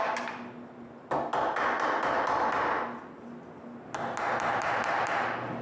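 A mallet striking a wide timber-framing chisel as it cuts into the end of a wooden rafter: two runs of quick, sharp blows, the first about a second in and the second about four seconds in.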